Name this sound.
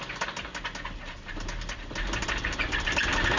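car engine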